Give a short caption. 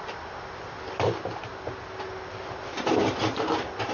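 Semi-automatic GSG AK-47-style .22 rifle firing 22 Short round-nose rounds.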